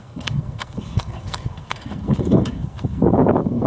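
Footsteps crunching on wood-chip mulch, a quick even run of steps, about two to three a second, picked up close by a hand-held phone with some handling rumble.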